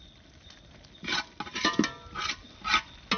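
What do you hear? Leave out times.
Metal spoon scraping and knocking against aluminium cooking pots as roasted grated coconut is spooned in.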